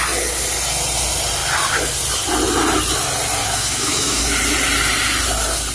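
Steady hiss of water jetting from a garden-hose spray nozzle and spattering on plastic toy trucks.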